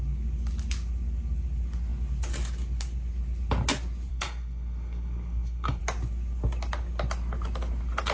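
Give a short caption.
Scattered small plastic clicks and taps as USB cable plugs are handled and pushed into the side ports of a portable jump starter.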